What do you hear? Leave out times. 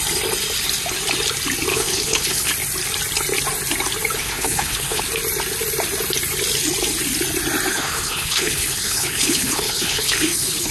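Water running from a salon shampoo-bowl hand sprayer through wet hair and splashing into the basin, as hands rinse and squeeze the hair.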